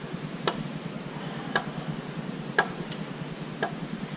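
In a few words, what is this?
pen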